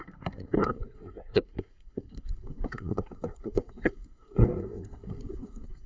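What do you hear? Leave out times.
Water sloshing, gurgling and splashing from a snorkeler swimming at the surface, heard through a waterproof action-camera housing that dips in and out of the water.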